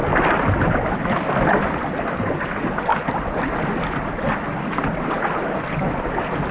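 Tandem marathon racing canoe being paddled at race pace: paddle blades catching and splashing in the river water, in an uneven run of strokes.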